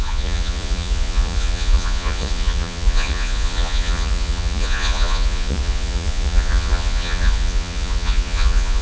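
A kayak being paddled on a calm river: a paddle dipping and water dripping and trickling in small scattered splashes, over a steady low rumble.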